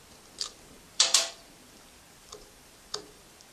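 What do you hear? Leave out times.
Scattered small metallic clicks and clinks as the stator's retaining nuts, thick washers and spacers are worked off their studs by hand.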